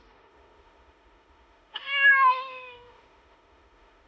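A cat meowing once, about two seconds in: a single call of about a second that falls in pitch toward its end.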